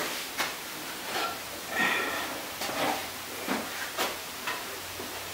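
Scattered light clicks and knocks of kitchen handling: a small metal saucepan of melted butter is picked up and set down and a utensil worked in it, with one brief ringing clink about two seconds in.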